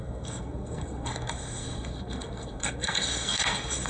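Paper handling of a picture book as a fold-out page is lifted and opened: quiet rustles and soft ticks, with a couple of sharper paper snaps about three seconds in.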